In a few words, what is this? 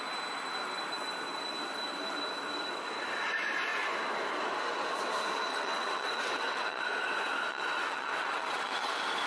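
tram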